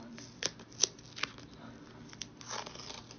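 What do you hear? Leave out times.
Masking tape being picked at and peeled off the top of a clear plastic card holder: a run of small sharp clicks and crackles.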